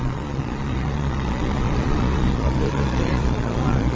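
Steady road noise heard from the open boot of a moving car: tyres on the road, a low engine hum, and the rush of air past the open rear.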